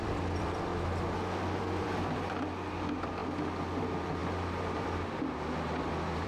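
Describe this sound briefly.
Heavy diesel engines of dump trucks and a crawler bulldozer running, the engine note shifting as the machines work.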